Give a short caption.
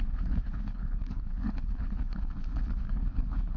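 Wind buffeting the microphone of an action camera mounted on a road bike at riding speed, mixed with tyre and road noise: a loud, steady low rumble.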